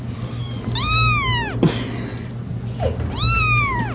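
A young kitten meowing twice, about two seconds apart; each meow is high-pitched, rising then falling.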